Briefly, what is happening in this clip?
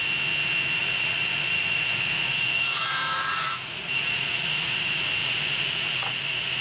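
Table saw running with a steady high whine, its blade crosscutting red oak boards on a sled.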